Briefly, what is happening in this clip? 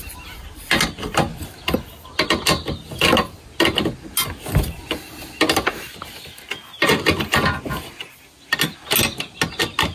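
Irregular metal clicks, taps and clanks of a T-handle wrench working the clamp bolts of a chainsaw mill bracket fitted to a chainsaw bar.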